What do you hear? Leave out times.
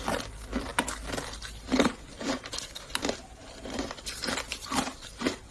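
A person biting and chewing frosty frozen ice close to the microphone.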